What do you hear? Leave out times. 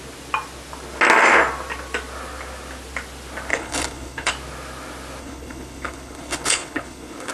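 Scattered light clicks and taps of small metal parts as an AR-15 lower receiver is handled and taken apart by hand.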